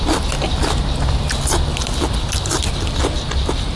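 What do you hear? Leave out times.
Close-miked crunching and chewing of crisp raw vegetables: many small sharp crackles throughout.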